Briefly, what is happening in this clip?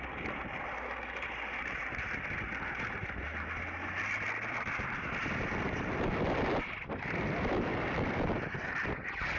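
Wind rushing over the microphone of a camera held out of a moving car, mixed with the car's engine and road noise.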